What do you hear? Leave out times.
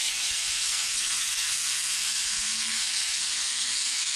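Zip line trolley pulleys running along the steel cable as a rider sets off.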